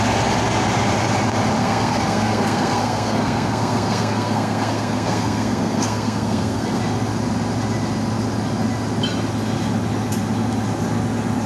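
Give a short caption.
Heavy diesel engine running at a steady speed: a constant deep hum, heard from inside a rail vehicle's cab, with a few faint clicks.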